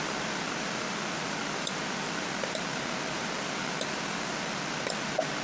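A handful of faint computer mouse button clicks, irregularly spaced, against near silence.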